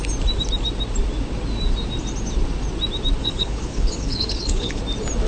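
Small songbirds calling: runs of four or five short, thin, high chirps, repeated several times. They sound over a low, steady rumble.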